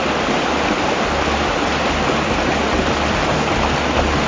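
Shallow, rocky river water rushing steadily over stones and through small riffles, with a low rumble underneath.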